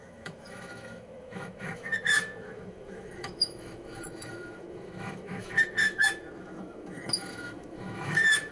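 Battlefield ambience: a steady low wind-like drone with scattered short metallic creaks, squeaks and clinks, the loudest about two, five and a half and eight seconds in.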